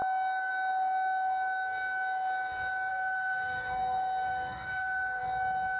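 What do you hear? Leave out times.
Rotating pole-mounted outdoor warning siren of a nuclear plant's emergency siren system sounding a loud, steady, unwavering tone during a test, swelling and fading slightly as the horn turns.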